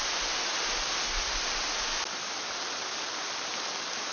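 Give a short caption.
Copperas Falls, a waterfall, pouring with a loud, steady rush of water.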